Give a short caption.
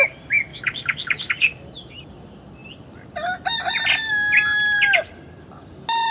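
Roosters crowing: about six separate long crows that rise and fall in pitch. Between the crows come quick runs of short, high, repeated calls.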